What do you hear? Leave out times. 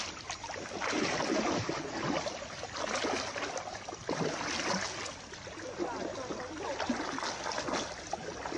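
People wading through shallow river water, their legs pushing and splashing through it in an uneven rhythm of step after step.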